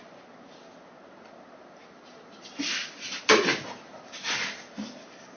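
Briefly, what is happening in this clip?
Two cats play-wrestling on a flattened cardboard box on a hard floor: clusters of scrabbling, scraping and light thuds from their paws and claws on the cardboard and floor, with short pauses between scuffles.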